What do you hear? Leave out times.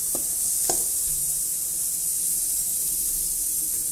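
Steady hiss throughout.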